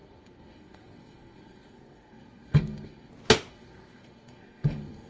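Three sharp knocks over a steady hiss. The first comes about two and a half seconds in and the last about four and a half seconds in; both are heavier and carry a brief low hum that dies away. Between them comes a sharper, brighter crack.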